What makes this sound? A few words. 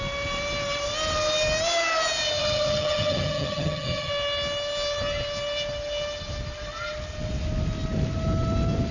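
RC airplane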